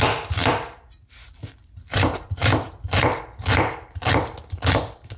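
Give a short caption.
Chef's knife chopping an onion on a plastic cutting board: a few single cuts.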